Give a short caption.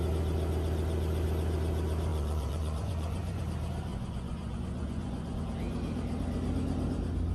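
Small helicopter's engine and rotor running at idle on the pad: a steady mechanical drone with a fast rhythmic beat.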